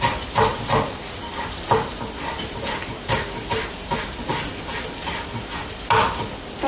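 Kitchen knife chopping fresh parsley on a wooden cutting board: irregular knocks of the blade on the wood, about one or two a second, with a sharper knock about six seconds in.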